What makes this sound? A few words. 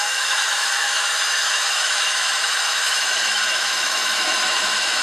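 milling machine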